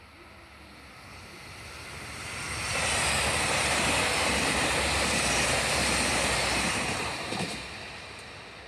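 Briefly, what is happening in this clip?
HOT7000 series diesel multiple unit passing through a station at speed.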